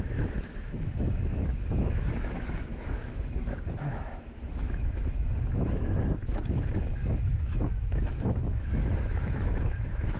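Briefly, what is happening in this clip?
Wind buffeting the microphone over the rumble and rattle of a mountain bike descending a rough dirt trail, with many sharp knocks as it hits bumps.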